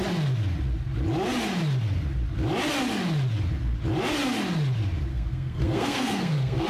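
Kawasaki Z1000SX (Ninja 1000) 1043cc inline-four with a MIVV aftermarket twin-outlet exhaust, revved in place: about seven throttle blips in a row, each a quick rise and fall in pitch.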